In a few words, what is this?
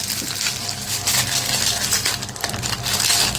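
plastic wrap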